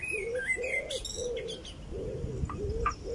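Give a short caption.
Wild birdsong.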